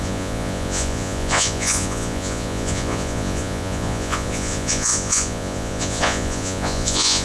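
A few irregular clicks and taps, the loudest a quick pair about five seconds in, then a short scratchy rustle near the end. A steady low hum runs underneath.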